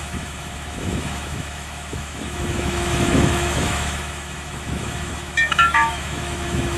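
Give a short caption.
Engine idling steadily under a skid-steer loader and flatbed tow truck.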